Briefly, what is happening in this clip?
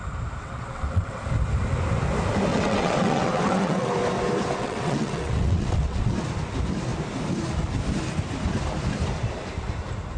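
Electric passenger train passing close by on the line, its wheels rumbling on the rails.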